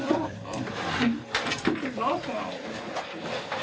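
Several voices talking over one another, with a few sharp knocks and scrapes of tablet-arm classroom chairs and desks as people get up and shift them, the clearest knocks about one and a half seconds in and near the end.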